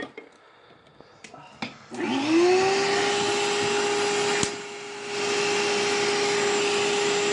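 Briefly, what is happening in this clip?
A few knocks and clatters.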